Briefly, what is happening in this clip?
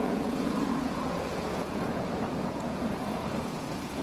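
F-15C Eagle fighter jet climbing away after takeoff in afterburner.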